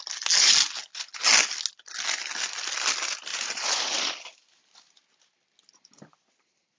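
Plastic packaging being torn open and crinkled by hand, in a run of loud rustling bursts that stop about four and a half seconds in, followed by a few faint rustles.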